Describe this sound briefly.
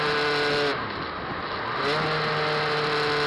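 Motorcycle engine and wind rush at motorway speed.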